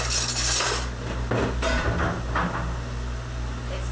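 Dishes and cutlery clattering as they are handled at a stainless-steel dish sink: a dense rattle through the first second, then two sharp knocks around one and a half seconds in and a few lighter clinks after.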